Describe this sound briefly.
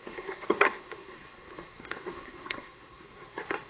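Hand screwdriver backing a screw out of a metal door strike plate.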